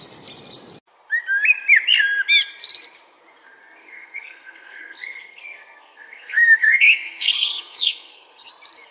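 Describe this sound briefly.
Small garden songbirds twittering, many quick high chirps over a faint steady hiss.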